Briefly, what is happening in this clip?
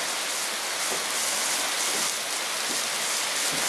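Water pouring off a wooden mill flume and splashing onto the rocks and gravel below: a steady rush of falling water.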